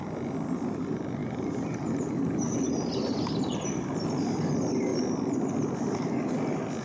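Woodland ambience: small birds singing, with a trill that falls in pitch about three seconds in, over a steady low background noise.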